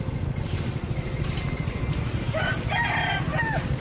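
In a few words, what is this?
rooster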